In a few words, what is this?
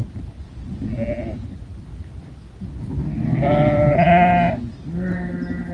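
sheep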